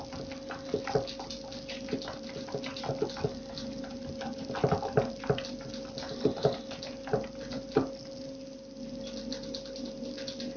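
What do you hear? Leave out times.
Rat running in a 33 cm Trixie plastic running wheel: an irregular patter of light clicks and knocks from its feet and the turning wheel.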